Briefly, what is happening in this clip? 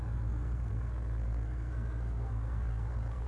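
Truck engine idling while a NAPA electric on-board air compressor runs, pumping the air tanks up from empty. The two make a steady, low hum.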